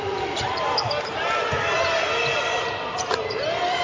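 Basketball being dribbled on a hardwood court during live play, a few separate bounces, with voices calling out in the arena.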